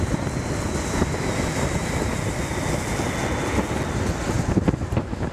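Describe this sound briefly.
Wind rushing over the microphone and longboard wheels rolling fast on rough asphalt during a downhill run.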